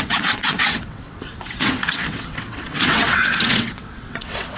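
A hacksaw cutting through white flexible corrugated plastic conduit: a quick run of saw strokes in the first second, then two longer scraping sounds about two and three seconds in.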